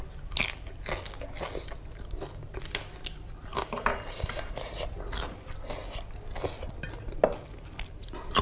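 Close-miked chewing and biting of fried fish and rice, with many short, crisp crunches throughout.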